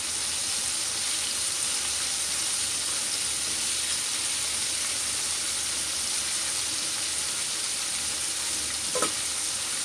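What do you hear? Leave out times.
Floured chicken pieces (karaage) frying in hot oil in a frying pan: a steady sizzle as chopsticks turn the pieces.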